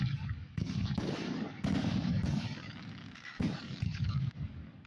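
Aerial fireworks shells bursting overhead: a quick run of about six sharp booms in the first four seconds, each followed by crackle and echo, dying down near the end.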